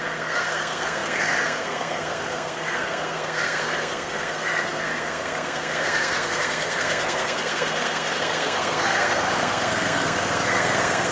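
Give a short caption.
Crows cawing repeatedly over the steady rumble and hum of diesel trains.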